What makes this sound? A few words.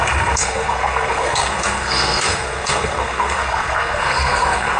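cable tie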